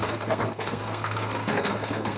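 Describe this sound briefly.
Fishing boat's engine running with a steady low hum under a constant rush of wind and water.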